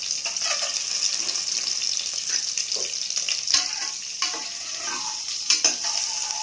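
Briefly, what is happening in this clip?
Peeled hard-boiled eggs sizzling as they fry in oil in an open pressure-cooker pan, with a steel spoon clinking and scraping against the pan as they are turned.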